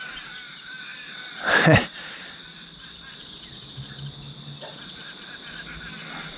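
Steady high-pitched insect drone with faint bird chirping, broken about two seconds in by one short, loud call.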